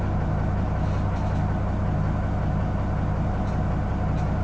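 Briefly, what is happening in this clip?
A Mitsubishi Fuso Aero Midi bus's six-cylinder diesel engine idling steadily, heard from inside the bus, with no revving or change in pitch.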